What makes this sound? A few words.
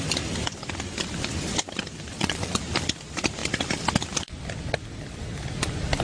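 rain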